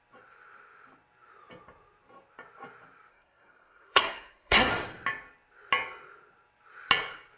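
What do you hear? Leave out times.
Ball peen hammer striking a steel socket used as a driver to tap a trailing-arm bearing down into its bore: sharp metallic blows, single or in pairs, at an uneven pace with short pauses between.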